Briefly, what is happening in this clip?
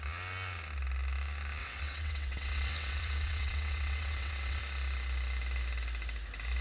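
Go-kart engine running under way, its revs rising and falling as the kart speeds up and slows.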